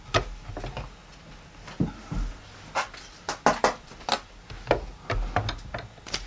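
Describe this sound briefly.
Irregular clicks and taps as plastic cutting plates and card stock are lifted off and laid onto the platform of a manual die-cutting machine.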